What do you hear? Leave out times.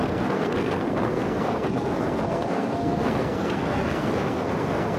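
Steady rushing road and wind noise from a car moving along at road speed, with no distinct events.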